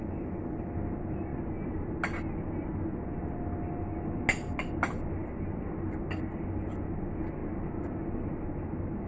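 Metal spoon clinking against a ceramic bowl while eating: one clink about one and a half seconds in, three quick clinks near the middle, then a couple of faint ticks.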